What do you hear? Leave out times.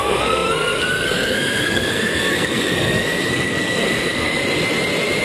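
Jet airliner's engines spooling up from low power to takeoff thrust.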